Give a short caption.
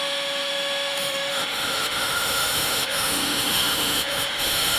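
Angle grinder cutting into a steel axe head: a loud, steady whine with a grinding rasp as the wheel bites the metal.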